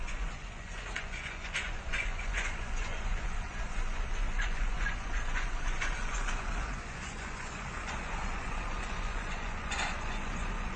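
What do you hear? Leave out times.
Steady engine and road noise of a moving vehicle, heard from inside the vehicle.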